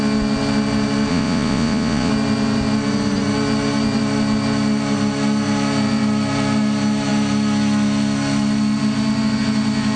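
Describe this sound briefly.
A small drone's motors and propellers running steadily, heard from its onboard camera, with a hum whose pitch wavers slightly now and then.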